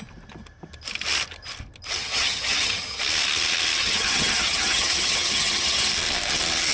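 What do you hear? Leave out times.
Ratchet wrench working a bolt: a few separate knocks.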